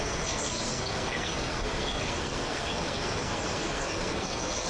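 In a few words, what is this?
birds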